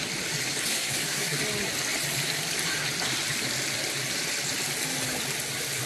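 A small stream running steadily, a constant trickling rush of water.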